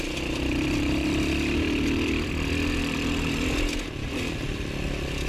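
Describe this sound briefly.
A 2011 Gio X31 250cc single-cylinder dirt bike engine runs under load on a dirt trail, its pitch rising and falling with the throttle and gear changes.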